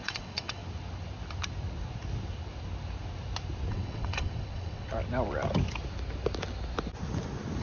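Sharp clicks and small knocks from an FX Impact Mark 3 air rifle being handled and readied, the loudest one about a third of a second in, over a steady low rumble.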